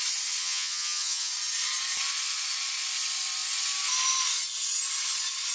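Table saw cutting a pine board: a steady, high, hissing cutting noise with a faint whine from the spinning blade under it.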